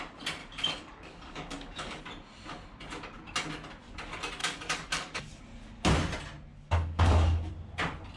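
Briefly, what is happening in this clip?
Scrap metal being pulled apart and handled: an irregular run of metal clanks, scrapes and knocks.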